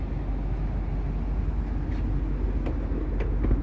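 2015 Isuzu NPR's gasoline V8 engine idling steadily, a low even rumble; a few light clicks sound in the second half.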